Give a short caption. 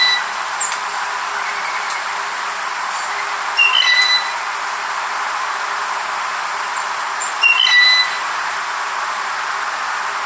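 Blue jay giving its squeaky-gate, or rusty pump-handle, call.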